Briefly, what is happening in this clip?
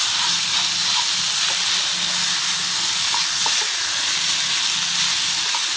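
Onions and mashed potato frying in a metal kadai, sizzling steadily, with a wooden spatula scraping and clicking against the pan as it stirs.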